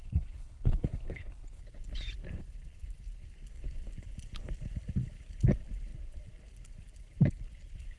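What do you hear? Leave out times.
Underwater sound heard through a diver's camera housing.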